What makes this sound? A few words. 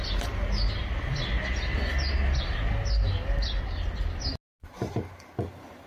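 bird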